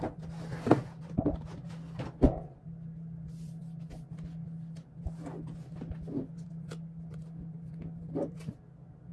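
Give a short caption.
Corrugated cardboard shipping box being opened and handled: irregular rustles, scrapes and knocks.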